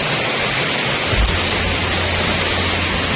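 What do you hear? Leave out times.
Steady rain falling on pavement and leaves, an even hiss throughout. Under it, low rumbles come and go.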